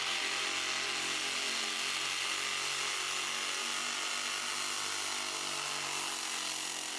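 Super-modified four-wheel-drive pulling truck's engine running at full throttle with a steady high drone as it drags the pulling sled; it eases a little from about six seconds in.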